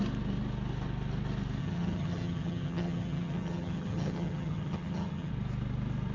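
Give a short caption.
Billy Goat Outback walk-behind brush cutter's engine running steadily under load as it is pushed through brush and saplings, with a few sharp knocks along the way.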